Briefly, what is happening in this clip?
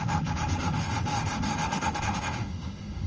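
Charcoal pencil scratching on paper in fast back-and-forth shading strokes, stopping briefly a few times between runs of strokes.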